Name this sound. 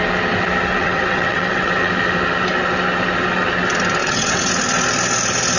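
wood lathe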